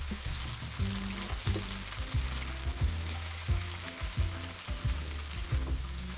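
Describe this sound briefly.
Battered fried chicken pieces sizzling in a hot oiled wok with sautéed peppers and onions as they are tipped in and tossed.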